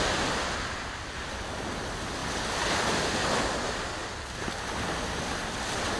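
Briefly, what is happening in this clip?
Waves breaking on a shingle beach.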